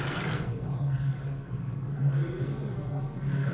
Altstadt-Nord, Köln, Deutschland - Cologne, Museum Ludwig, machines by Andreas Fischer
Inside the museum in the basement area - during an exhibition of sound machines by artist Andreas Fischer. Here a machine that starts to move as tehe visitor pulls a string. In the backgound of the dark room the word "Demut"
soundmap nrw - social ambiences, topographic field recordings and art places